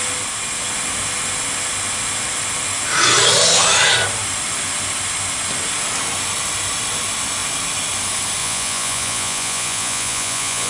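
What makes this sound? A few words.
die bonder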